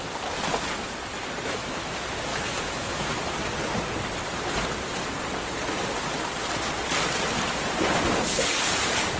石門區尖鹿村, New Taipei City - The sound of the waves